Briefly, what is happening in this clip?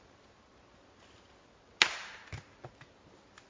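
An axe splitting firewood on a wooden chopping block.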